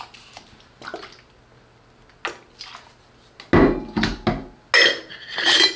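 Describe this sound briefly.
Hard objects clinking and clattering, like dishes and cutlery being handled.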